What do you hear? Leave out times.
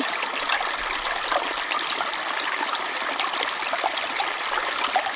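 Small forest stream pouring over a low ledge of rocks into a shallow pool: a steady splashing burble with many small drips and plinks scattered through it.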